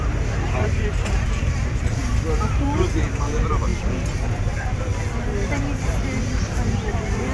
Fair at Park Nitribitta, Krynica-Zdrój, Polska - (653 BI) walk around fair
Binaural walk around fair at Park Nitribitta at Sunday around noon.
Recorded with DPA 4560 on Sound Devices MixPre6 II.
powiat nowosądecki, województwo małopolskie, Polska, 26 July 2020